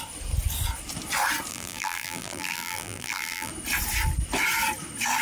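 A goat being milked by hand: regular jets of milk squirting into a container, a little under two squirts a second, starting about one and a half seconds in.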